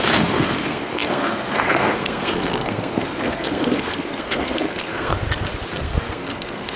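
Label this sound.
breathing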